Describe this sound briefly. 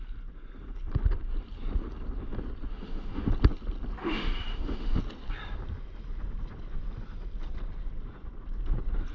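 Stand-up paddleboard paddling into and riding an ocean wave: repeated paddle strokes and water splashing and rushing along the board.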